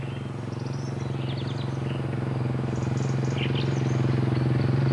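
Quad bike engine running steadily at low speed, its drone growing slowly louder as the bike comes closer. Birds chirp briefly a couple of times over it.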